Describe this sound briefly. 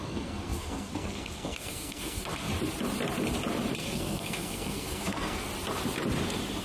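Automatic jar-capping line running: a steady hiss with frequent irregular clicks and knocks from the machinery.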